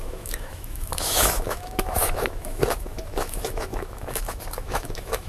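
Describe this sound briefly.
Close-miked eating sounds: wet chewing and lip smacks from a mouthful of rice mixed with chicken curry, with some crunch.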